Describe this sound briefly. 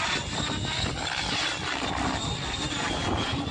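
Radio-controlled aerobatic helicopter flying freestyle overhead.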